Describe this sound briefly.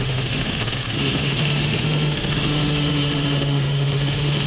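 Motorcycle engine running under way, its note rising and falling with the throttle, under heavy wind and road rush on the camera.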